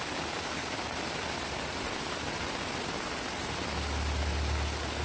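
Steady, even rush of heavy rain and fast-flowing floodwater. A deep low rumble joins about four seconds in.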